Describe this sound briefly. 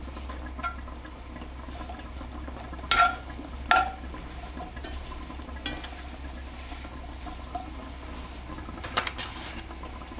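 Chestnut mushrooms frying in butter in a frying pan, with a metal slotted spatula knocking and scraping against the pan now and then as they are stirred.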